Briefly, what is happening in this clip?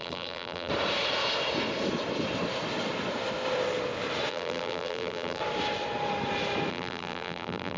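Boeing 777-300ER's GE90 jet engines on final approach: a steady jet roar with high whining fan tones.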